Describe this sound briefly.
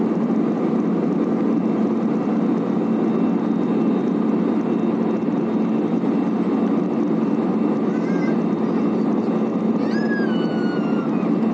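Steady cabin noise inside an Airbus A320-family jetliner in flight: engine and airflow noise with a steady low hum.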